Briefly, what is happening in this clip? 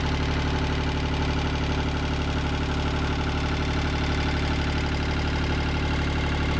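The yacht's small inboard marine diesel engine idling steadily.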